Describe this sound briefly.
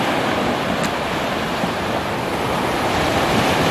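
Ocean surf washing steadily onto a sandy beach, with wind on the microphone.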